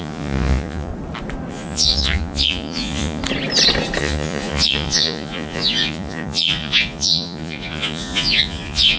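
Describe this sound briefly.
Small songbirds chirping at a feeder: many short, high chirps in quick runs throughout.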